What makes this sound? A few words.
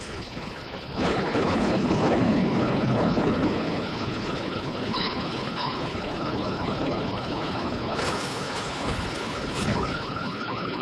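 wind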